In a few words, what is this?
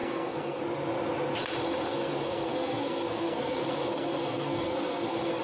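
TIG welder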